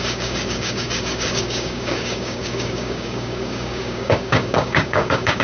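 Hands scratching and rubbing a dog's coat: a quick, rhythmic rasping of about six strokes a second, faint at first and much louder and brisker from about four seconds in.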